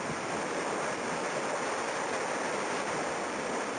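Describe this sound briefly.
Steady rush of water past the hulls of a Corsair trimaran sailing at speed, with wind buffeting the microphone.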